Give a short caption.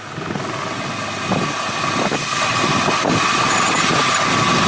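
Metal-cutting lathe turning a forged steel truck axle spindle, its tool peeling off steel swarf.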